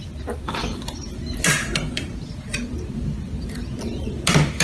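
A spoon clinking in a bowl: a handful of short sharp clicks, the loudest about one and a half seconds in and two close together near the end.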